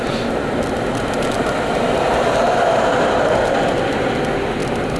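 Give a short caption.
Steady road and engine noise heard inside a moving car's cabin.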